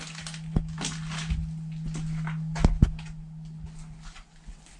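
Footsteps scuffing over a debris-strewn floor in a small room, with a few sharp knocks, the loudest two close together about two and a half seconds in, over a steady low hum.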